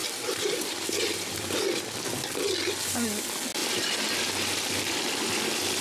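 A metal ladle stirring a bubbling spice paste in a large aluminium pot over a fire, scraping and sloshing in even strokes about every two-thirds of a second. About halfway through the strokes stop and a steady sizzle from the pot carries on.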